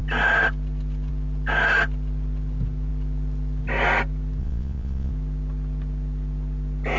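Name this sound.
barn owl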